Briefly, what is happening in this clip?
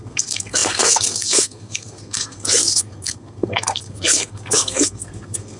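Close-miked eating of sauce-glazed roast meat on the bone: irregular bites, wet chewing and smacking, and the meat being torn apart by hand, with many short sharp sounds throughout. A faint low steady hum lies underneath.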